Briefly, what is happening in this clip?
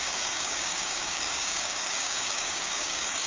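A small waterfall pouring down a stepped stone masonry wall, splashing onto the ledges and the pool below in a steady, unbroken rush that is strongest in the high range.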